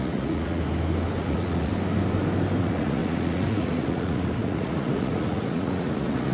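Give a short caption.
Boeing 777-300ER's GE90-115B jet engines at taxi idle.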